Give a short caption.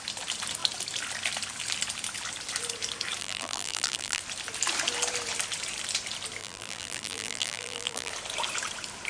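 Mute swan dabbling food pellets from a floating feeding ring: its bill splashes and sucks at the water in a continuous run of small clicks and trickles.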